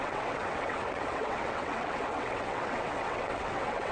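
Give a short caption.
Shallow, clear stream flowing over stones and pebbles, a steady rippling rush of water.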